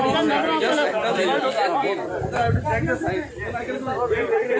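Overlapping voices of several people talking at once: crowd chatter.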